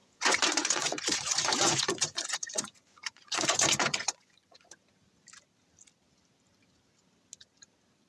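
Two loud bursts of rustling, clattering noise, the first about two and a half seconds long and the second under a second, then near quiet with a few faint clicks.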